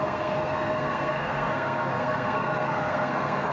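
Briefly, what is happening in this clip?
Steady drone of a helicopter in flight: an even rushing noise with a constant hum and a faint high whine, unchanging throughout.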